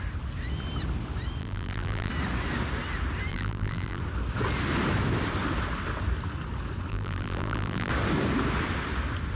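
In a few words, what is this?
waves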